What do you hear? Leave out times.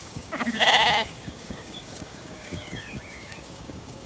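Zwartbles lambs bleating.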